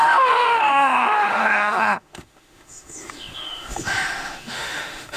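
A man's drawn-out vocal groan, about two seconds long, wavering and falling in pitch. After it comes a short high squeak and quieter scuffling.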